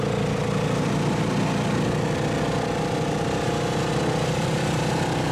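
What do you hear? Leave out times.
Engine of a motorcycle-and-sidecar tricycle, heard from inside the sidecar while riding, running steadily with a loud, continuous drone.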